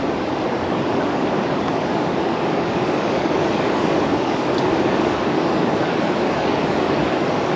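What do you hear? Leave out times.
Steady rushing noise of wind and choppy lake water.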